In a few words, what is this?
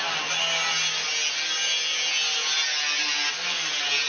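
angle grinder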